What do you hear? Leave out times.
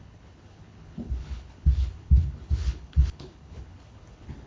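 Hands patting, smoothing and folding fabric and batting on a tabletop: a string of soft thumps and taps.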